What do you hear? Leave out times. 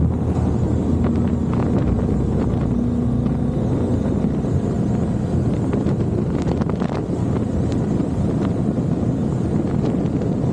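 BMW R 1250 GS boxer-twin motorcycle riding at steady road speed: a low engine drone under heavy wind noise on the microphone.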